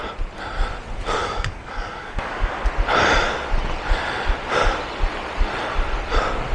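A man breathing hard, panting in and out about once a second, out of breath from a steep climb up boulders; the loudest breath comes about two and a half seconds in.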